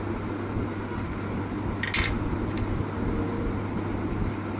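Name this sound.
fan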